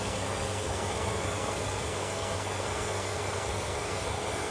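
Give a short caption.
Wood-Mizer Super Hydraulic portable band sawmill running at cutting speed while its blade trims the bark edge off a stack of boards.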